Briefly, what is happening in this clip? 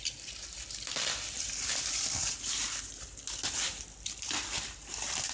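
Plastic bubble wrap crinkling and crackling as it is handled and pulled back off a cardboard box, with many short sharp crackles and brief pauses.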